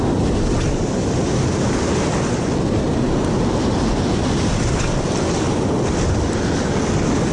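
Surf breaking and washing on a beach, with wind buffeting the microphone: a steady, loud rushing noise.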